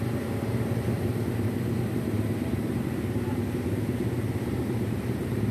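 Race-tuned Honda Supra GTR 150 underbone's single-cylinder four-stroke engine running steadily at idle.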